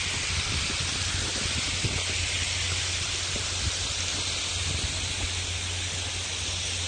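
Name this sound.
ambient noise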